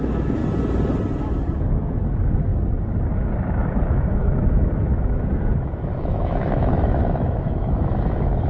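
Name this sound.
rumble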